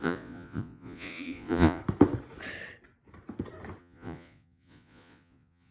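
A cardboard box's top flaps being pulled open and paper packing handled: sharp clicks and cardboard and paper rustling and crinkling, busiest in the first three seconds and thinning out near the end.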